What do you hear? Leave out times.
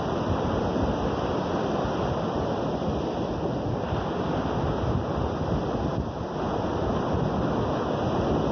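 Small Lake Michigan waves breaking and washing up a sandy beach: a steady rushing surf that swells and eases gently as each wave comes in.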